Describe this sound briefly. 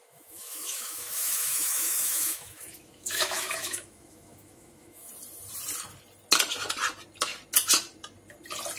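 Water poured from a measuring cup into a metal pot of barbecue sauce, heard as three pours.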